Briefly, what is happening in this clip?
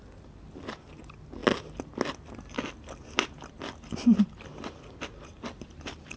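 A person biting and chewing crispy fried food close to the microphone, chips and fried fish: a steady run of crunches and chewing.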